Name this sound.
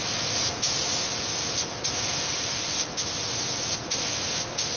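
spray gun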